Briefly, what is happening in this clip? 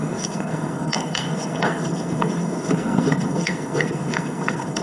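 Scattered sharp clicks and knocks of small scrap parts being handled and pulled apart by hand.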